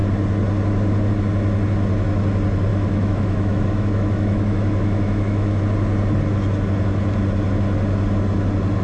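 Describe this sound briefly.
Diamond DA40 light aircraft's piston engine and propeller droning steadily, heard inside the cabin on final approach.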